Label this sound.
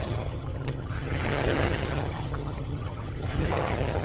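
waves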